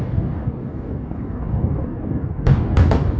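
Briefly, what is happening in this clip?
Fireworks display.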